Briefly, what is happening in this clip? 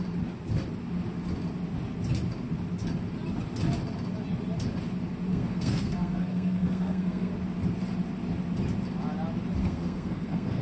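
Riding inside a moving city bus: engine and road rumble with frequent rattles and knocks from the body and windows.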